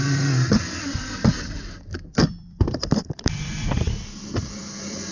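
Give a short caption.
Cordless drill-driver driving screws into an RC car's plastic gearbox holders and chassis: the motor runs in repeated bursts, its pitch rising and falling as it spins up and slows when the screw seats. A few light clicks of parts being handled come first, before the driver starts.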